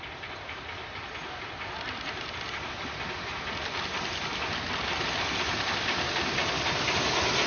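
South African Railways steam train drawing closer, its working noise of steam and rolling wheels growing steadily louder.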